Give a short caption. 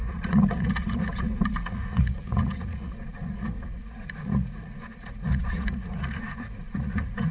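Wind buffeting a deck-mounted camera and water rushing along a sailboat's hull under sail.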